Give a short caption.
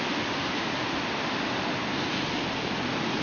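Steady hiss of rain and car tyres on wet city streets, over a low hum of passing traffic.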